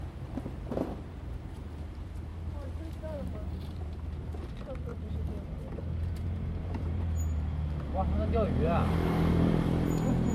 南福村, Hsiao Liouciou Island - Small village
Small village, Park in front of the village, Traffic Sound, Sound of the waves
Zoom H2n MS+XY